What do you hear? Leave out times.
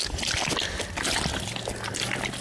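Footsteps squelching through soft, wet mangrove mud, a few heavier low thuds among a constant scatter of small clicks and crackles.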